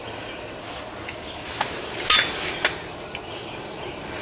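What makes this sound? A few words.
woodland ambience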